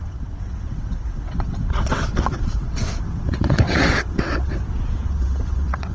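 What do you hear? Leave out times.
Steady low outdoor rumble with a few sharp clicks scattered through it.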